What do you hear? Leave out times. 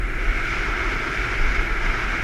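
Steady rushing noise of a bicycle ride: wind on the bike-mounted camera's microphone over the rumble of tyres rolling on asphalt, with a couple of faint clicks.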